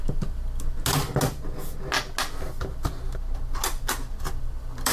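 Irregular plastic clicks, snaps and knocks as the plastic case of a 1999 IBM ThinkPad 240 laptop is handled and pried apart by hand, with the sharpest snaps about a second in and near the end.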